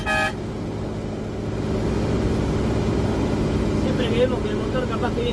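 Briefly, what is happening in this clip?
Mercedes-Benz truck's diesel engine pulling steadily up a grade in fourth gear high range, heard from inside the cab.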